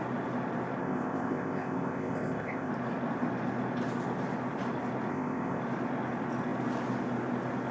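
Tour boat's engine running steadily under way, a constant low drone with water rush, heard from inside the hull at the viewing glass. A brief click near the end.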